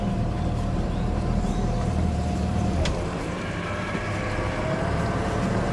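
20 hp Mercury four-stroke outboard motor running at low speed as the pontoon boat backs away from the dock. A single click comes a little past halfway, after which the engine note dips and then climbs as the motor speeds up.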